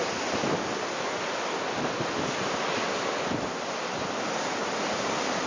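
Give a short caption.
Rough sea surf and strong wind in a steady, loud rush of noise, with the wind buffeting the microphone.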